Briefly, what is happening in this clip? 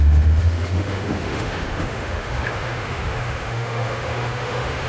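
Wind buffeting the microphone in low rumbling gusts.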